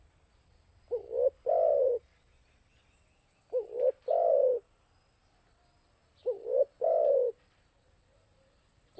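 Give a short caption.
Spotted dove cooing.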